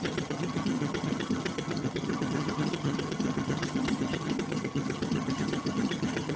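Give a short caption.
Old single-cylinder stationary engine running steadily, with a fast, even clatter of mechanical ticks over a constant low drone.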